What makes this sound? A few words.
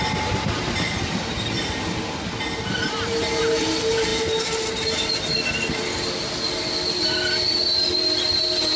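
passenger train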